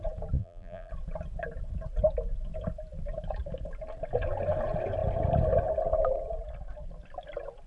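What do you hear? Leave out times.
Underwater ambience in a swimming pool picked up by an underwater camera: a steady hum with churning water and bubble noise that swells louder several times, and scattered small clicks.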